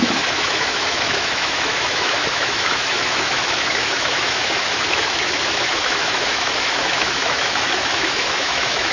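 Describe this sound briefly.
Backyard garden waterfall running, a steady rush and splash of falling water.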